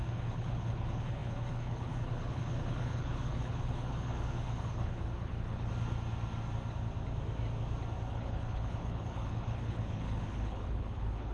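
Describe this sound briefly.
Tractor-trailer diesel engine running steadily at low speed, heard from inside the cab, as the truck is slowly maneuvered for backing.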